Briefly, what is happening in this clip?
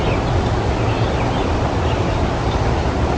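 Outdoor ambience through an open window: low wind noise on the microphone, with many short, faint bird chirps scattered throughout.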